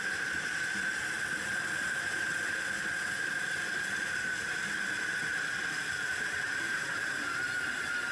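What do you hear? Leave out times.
Hot-air balloon propane burner firing in one long continuous burn.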